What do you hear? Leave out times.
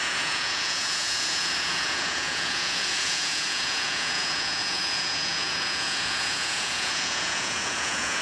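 Blackburn Buccaneer's Rolls-Royce Spey jet engines running loud and steady, with a high whine over the roar.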